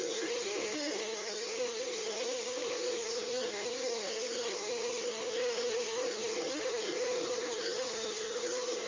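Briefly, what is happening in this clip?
JetCat PTH-2 kerosene turboshaft turbine and drive of a Vario Alouette II model helicopter running steadily in flight, heard from a camera mounted on the helicopter: a steady hum of several close tones over a broad even hiss.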